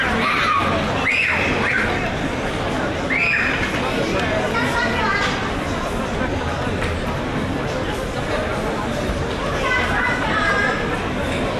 Place d'Armes, Uewerstad, Luxembourg - murmur of voices
murmur of many voices, from restaurants and cafes, heard on Place d'Armes.
(Olympus LS5, Primo EM172)